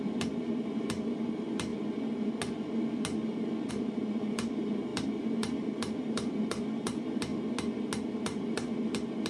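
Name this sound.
hammer on anvil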